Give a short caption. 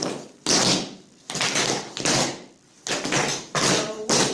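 Metal taps on tap shoes striking a hard dance floor in quick clusters of taps.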